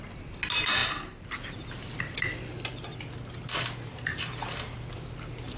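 Knives and forks clinking and scraping against dinner plates as several people eat, in scattered clinks with the loudest clatter about half a second in.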